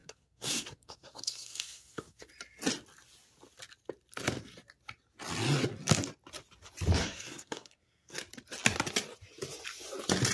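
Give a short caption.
Taped cardboard shipping box being opened: a run of short tearing rasps as the packing tape comes off the seam, and cardboard flaps scraping open.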